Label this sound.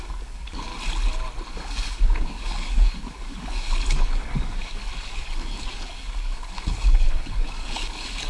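canoe paddling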